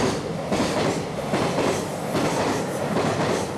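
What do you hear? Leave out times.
A long JR Freight container train passes at speed, its wheels clacking over rail joints in a steady, regular rhythm.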